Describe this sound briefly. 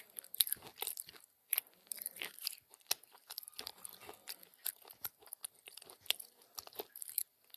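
Close-up chewing of baked clay (mitti) and slate pencil pieces.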